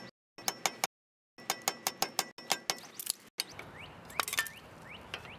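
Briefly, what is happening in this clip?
Quick runs of light metallic taps: a screwdriver set in a seized Phillips brake rotor retaining screw being struck to shock the stuck screw loose.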